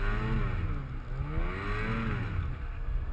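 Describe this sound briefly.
Snowmobile engine revving up and down over and over while being ridden.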